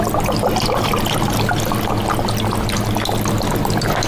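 Rice cooking wine poured from a bottle into a wok of water: a light trickle with many small splashes.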